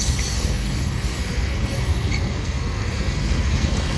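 Cars of a mixed freight train rolling past: a steady low rumble of steel wheels on the rails. For the first two seconds a high hiss rides over it.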